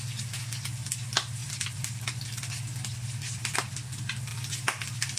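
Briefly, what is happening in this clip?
Pork belly pieces sizzling in a hot nonstick wok as a spatula stirs and scrapes them, with frequent sharp pops and clicks over a steady hiss. A steady low hum runs underneath.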